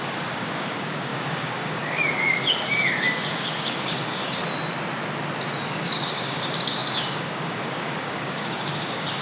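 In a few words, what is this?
birds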